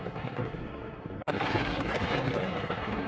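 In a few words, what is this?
thunder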